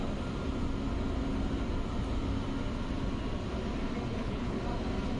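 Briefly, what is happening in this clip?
Metro train running at steady speed on an elevated line, heard from inside the carriage: an even rumble of wheels on rail with a constant low hum.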